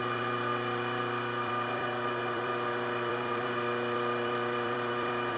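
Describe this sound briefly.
Pantograph mill's high-speed spindle running steadily, its small cutter routing a block of wood printing type. It makes a steady machine whine of several held tones, a few of which shift slightly now and then.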